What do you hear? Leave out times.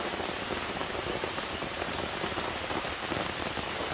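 Heavy rain falling steadily, a dense hiss of rain on the ground and nearby surfaces.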